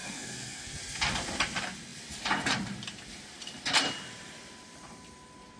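Automatic pneumatic pallet block nailing machine cycling: a run of sharp mechanical clacks and air bursts in three clusters, the loudest about three and a half seconds in, over a faint steady high whine.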